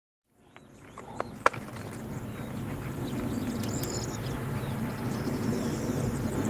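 Silence for about a second, then open-air countryside ambience fades in: a steady low rumble with faint bird chirps and two sharp clicks about one and a half seconds in.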